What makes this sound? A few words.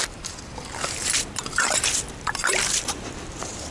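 groundbait container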